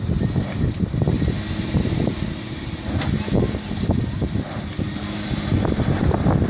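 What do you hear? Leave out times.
Kia Sportage II's engine running hard under load as the SUV struggles up a dirt slope, with its tyres scrabbling and crunching on loose dirt and stones in irregular bursts. The car is losing traction because a wheel is not touching the ground.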